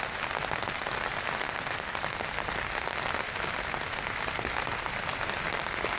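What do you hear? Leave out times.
Steady rain falling, a constant hiss with many sharp taps of single drops close by.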